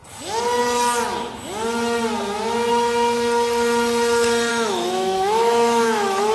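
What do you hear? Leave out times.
RC airboat's electric motor and air propeller whining, the pitch dropping and rising again several times as the throttle is eased off and reapplied.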